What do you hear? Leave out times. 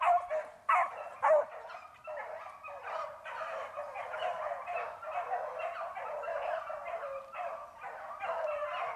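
A pack of beagles baying in chorus as they run a cottontail rabbit on its scent.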